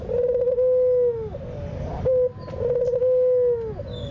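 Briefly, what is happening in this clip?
White Barbary dove (puter putih) cooing in a repeating two-part call.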